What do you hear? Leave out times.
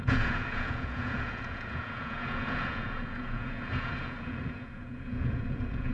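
Canoe hull being dragged over beach shingle: a loud, continuous grinding scrape of stones against the hull, after a few scattered knocks as the boat first touches bottom.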